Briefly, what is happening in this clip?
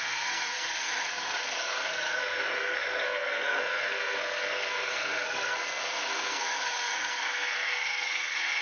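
A 19 mm hook cutter in a hollowing rig cutting the inside of a spinning wooden hollow form on a lathe: a steady, loud hiss of shavings being cut.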